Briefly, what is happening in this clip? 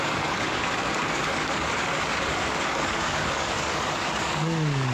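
Heavy sudden downpour.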